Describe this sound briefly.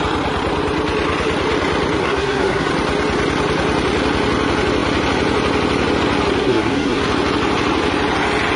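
Peanut-shell grinding mill running under load, driven by a small stationary engine: a steady, loud engine drone mixed with the noise of shells being ground and blown out of the chute.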